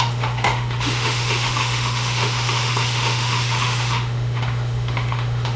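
Continuous-mist spray bottle releasing a steady hiss of fine water spray for about three seconds, with a few light clicks before and after, over a steady low hum.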